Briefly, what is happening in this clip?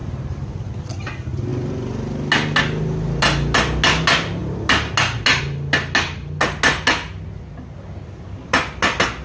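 Light, quick hammer taps on a wooden window sash.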